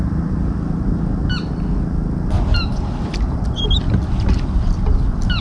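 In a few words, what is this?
bird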